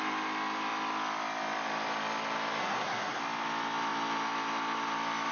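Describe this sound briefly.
Yamaha Rhino 450's single-cylinder four-stroke engine pulling the vehicle along.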